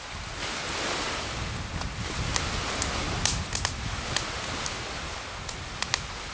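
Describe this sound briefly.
Wood campfire crackling.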